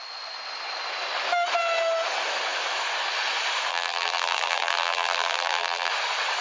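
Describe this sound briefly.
Passenger train passing at speed.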